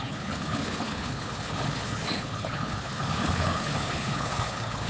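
Ford Super Duty pickup's engine running steadily at low revs while the truck creeps along.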